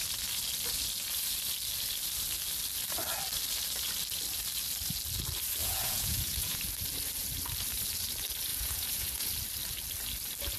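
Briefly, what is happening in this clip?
Sliced pork belly and neck meat sizzling steadily on a cast-iron cauldron-lid (sotttukkeong) griddle over a wood fire.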